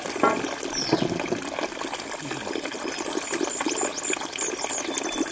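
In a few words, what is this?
water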